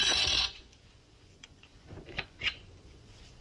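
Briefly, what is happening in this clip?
A hacksaw blade scraped back and forth across a rusty steel handbrake lever clamped in a vise, rasping off the rust from the seized lever.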